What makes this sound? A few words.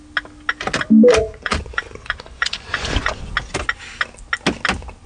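turn signal flasher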